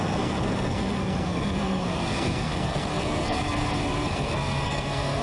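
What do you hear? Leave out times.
Formula Renault 2000 single-seater's two-litre four-cylinder engine from the cockpit, over a steady rush of wind.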